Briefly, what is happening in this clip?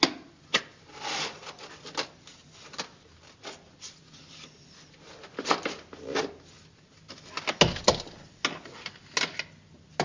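Irregular clicks, taps and rubbing of small hard objects being handled close by, with one heavier knock late on.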